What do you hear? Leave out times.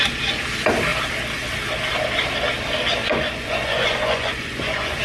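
Wooden spoon stirring a thick red chili sauce in a nonstick pan, smacking against the pan now and then in a few sharp knocks, over the soft sizzle of the simmering sauce.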